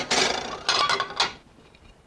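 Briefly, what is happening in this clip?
Dishes and serving utensils clinking and scraping.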